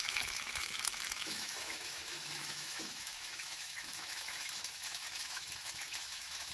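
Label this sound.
frying food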